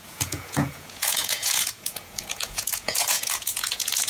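Plastic shrink wrap being torn and crinkled off a deck of board-game cards: a few faint clicks, then irregular crackling from about a second in.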